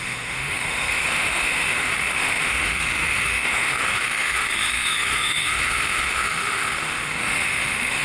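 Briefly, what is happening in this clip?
Jet ski engine running under way, its note stepping up and down as the throttle changes, over the rush of water and spray against the hull.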